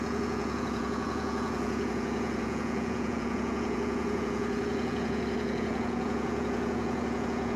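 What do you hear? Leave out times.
Passenger ferry's engine running steadily under way, a constant hum over an even rushing noise of water and air along the boat.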